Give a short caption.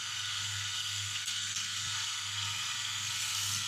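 Steady hissing of a steel pot heating over a wood fire.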